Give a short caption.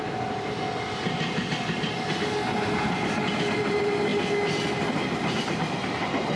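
A freight train passing over a level crossing, its wheels clacking over the rail joints.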